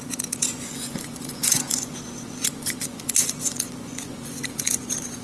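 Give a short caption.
Scattered light metallic clicks and taps of tweezers handling the tiny pins of a disassembled Trioving 5652 lock cylinder.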